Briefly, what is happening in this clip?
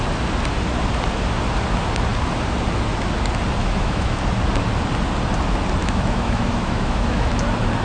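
Steady rain hiss, with now and then a single sharp drop ticking close by.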